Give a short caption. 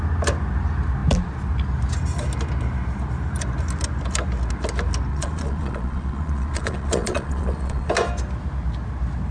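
Scattered clicks and taps of a screwdriver and wires against the metal terminals and box of a pool pump timer as terminal screws are loosened and wires fitted.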